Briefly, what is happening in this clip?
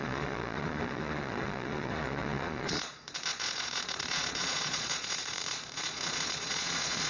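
MIG wire-feed welder laying a continuous bead on thin-walled square steel tubing.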